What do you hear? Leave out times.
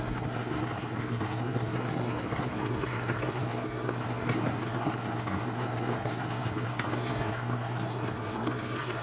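Chicken pieces sizzling in their juices in a frying pan while chopsticks stir them.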